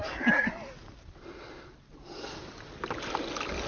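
Shallow stream water splashing and trickling around a soft plastic bottle with a sock stretched over its mouth as a filter, as it is dipped and lifted out; the soft water noise and drips fill the second half.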